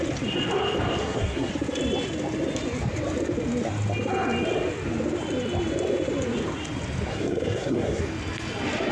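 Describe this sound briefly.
A flock of domestic pigeons cooing, many low coos overlapping without pause.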